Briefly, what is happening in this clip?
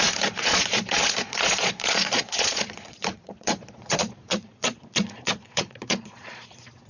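Hands squishing slime. First a tub of rainbow cloud slime is pressed, giving a dense crackly fizz over a low hum.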